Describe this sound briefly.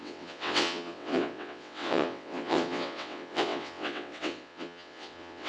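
Plastic glove box and trim panel of a Can-Am Ryker being worked loose and lifted out by hand: irregular clicks, knocks and rattles of hard plastic.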